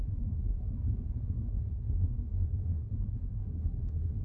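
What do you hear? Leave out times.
Honda Odyssey RB3 on the move, heard from inside the cabin: a steady low rumble of road and engine noise with a faint steady hum.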